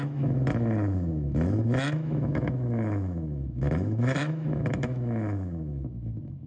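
Infiniti G35 sedan's VQ35DE V6 revved three times through its exhaust. Each rev climbs in pitch and falls back toward idle, and the engine note drops away near the end.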